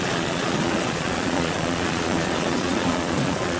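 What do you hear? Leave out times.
Heavy rain falling in a steady, loud hiss, swelling briefly now and then.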